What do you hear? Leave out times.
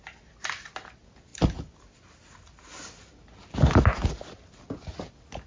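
Scattered clicks and knocks of an airsoft rifle being handled.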